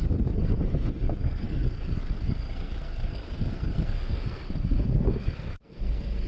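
Safari vehicle's engine running, a low uneven rumble; the sound drops out for a moment about five and a half seconds in.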